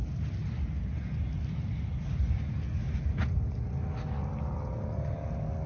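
Pickup truck in deep snow: a steady low rumble, with a faint whine slowly rising in pitch from about four seconds in.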